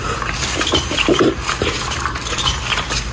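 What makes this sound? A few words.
dog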